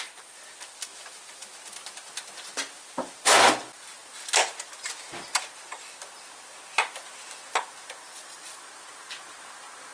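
Hands working a rubber coolant hose loose from its fitting on a BMW N52 engine: scattered clicks and knocks of the hose and its clip, with a louder scrape about three seconds in and a few sharp clicks after it.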